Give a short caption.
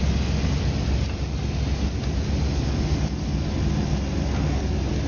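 Meat sizzling on a Korean barbecue grill: a steady, loud hiss over a low hum.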